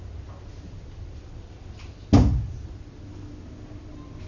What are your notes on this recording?
A quiet library space for the 'Societe et Civilisation' section (recorded using the internal microphones of a Tascam DR-40)